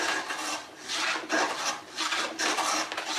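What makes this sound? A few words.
hand plane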